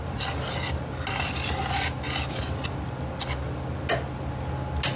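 Wire whisk stirring a runny cassava batter in a metal bowl: soft wet swishing, with a few sharp clinks of the whisk's wires against the bowl.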